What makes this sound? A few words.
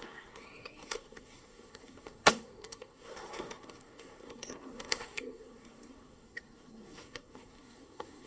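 sewing machine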